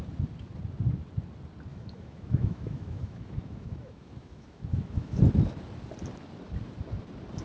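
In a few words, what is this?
wind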